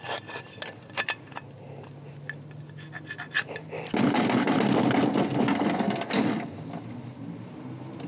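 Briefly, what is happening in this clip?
Light clinks and scrapes of steel pieces being handled and marked, with a short stretch of rougher scraping.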